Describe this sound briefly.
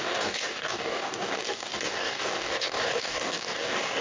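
Latex modelling balloons being twisted and worked together by hand, rubbing and squeaking against each other with small crinkly clicks.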